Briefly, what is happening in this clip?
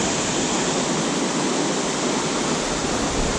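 A waterfall's falling water making a steady, even rush with no change in level.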